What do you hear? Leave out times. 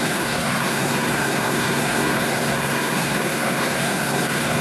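Small engine of a tracked all-terrain vehicle running steadily while it drives through snow, heard from inside the cab.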